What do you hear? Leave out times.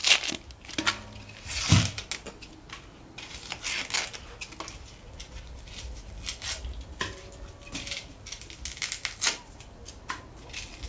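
Irregular knocks, taps and dry crinkling from onions being peeled by hand over a metal bucket.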